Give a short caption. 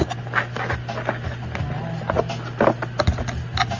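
A kitten pawing and scratching inside cardboard and wooden boxes: scattered light taps and clicks over a low steady hum.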